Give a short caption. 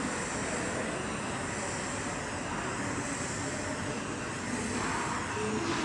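Steady machine-like noise of spray polyurethane foam being applied with a hose-fed spray gun.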